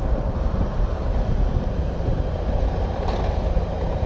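Steady road noise of a car driving along a street, with a towed longboard's wheels rolling on the asphalt beside it. A faint steady low hum joins about halfway through, and there is one short click a little before the end.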